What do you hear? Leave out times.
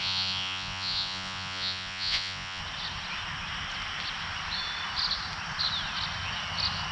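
Outdoor ambience full of short, repeated bird chirps and calls, with a few sharp clicks now and then.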